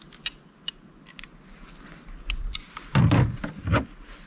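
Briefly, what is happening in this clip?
Light metallic clicks and clinks of a Ruger Blackhawk revolver and its .38 Smith & Wesson cartridges being handled.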